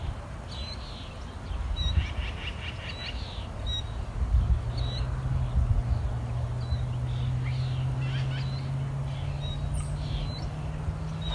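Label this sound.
bird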